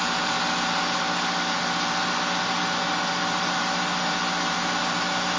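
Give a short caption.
Steady drone of aircraft machinery running on a flight line: a noisy rush with a low hum and a few higher steady tones.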